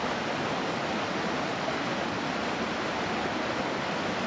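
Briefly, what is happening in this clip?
Clear mountain creek rushing over rocks and small cascades, a steady rush of water.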